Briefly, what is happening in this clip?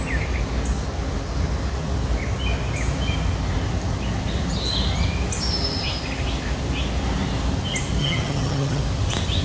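Songbirds chirping in short, high calls scattered throughout, over a steady low rumble of background noise.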